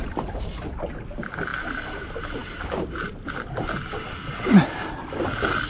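A fishing reel whirring steadily from about one and a half seconds in, as line is worked against a hooked fish on a bent rod, over low water and boat noise. A brief falling sound, the loudest moment, comes about five seconds in.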